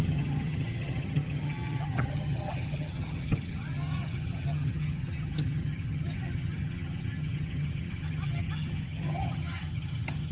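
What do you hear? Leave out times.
Steady low drone of a running engine close to the microphone, with distant shouts from players on the pitch and a few sharp knocks.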